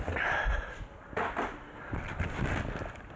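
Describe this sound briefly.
Cardboard box and plastic bag rustling as a new brake rotor is lifted out of its packaging.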